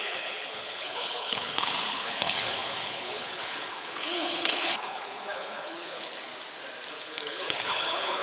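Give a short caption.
Indoor futsal game in a sports hall: the ball being kicked and bouncing on the hard floor, with players and onlookers calling out throughout.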